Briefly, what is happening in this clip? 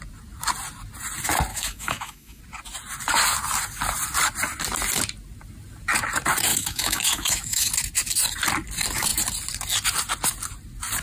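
A sanding block rubbed in quick back-and-forth strokes over a printed paper image, scuffing its bright, shiny surface to make it look older.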